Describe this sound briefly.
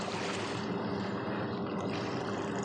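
Steady rush of fast-flowing, turbulent river water.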